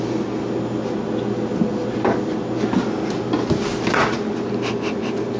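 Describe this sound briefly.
A few scattered knocks and scuffs as a Ragdoll cat shifts in a cardboard scratcher box and clambers out of it.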